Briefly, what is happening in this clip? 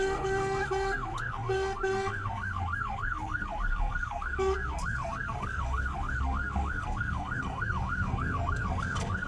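Fire engine's siren on a fast yelp, rising and falling over and over, heard from inside the cab over engine and road rumble.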